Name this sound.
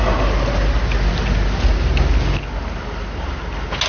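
traffic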